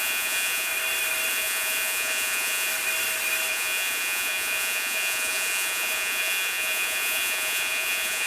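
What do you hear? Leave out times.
Handheld forced-air plastic welder running steadily while welding a polyethylene patch panel onto a kayak hull: its blower gives a steady whine over an even rush of hot air.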